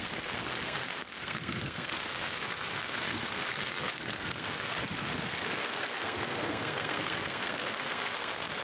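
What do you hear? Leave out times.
Heavy downpour: rain falling hard and steadily, a dense even hiss.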